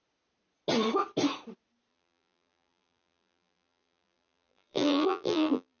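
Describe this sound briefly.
A person's barky cough.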